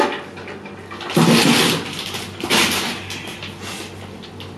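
Mother husky licking her newborn puppy clean: wet licking in a few short bursts, the longest and loudest about a second in.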